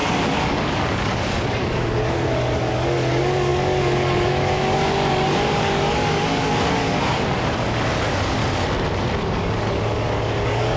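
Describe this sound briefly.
Dirt late model's 604 crate small-block V8 racing at full throttle, heard from inside the car.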